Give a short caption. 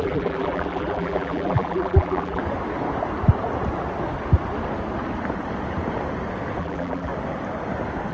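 Shallow creek rippling over rock ledges: a steady rush of running water.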